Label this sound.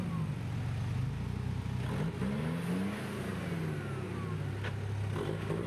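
car engine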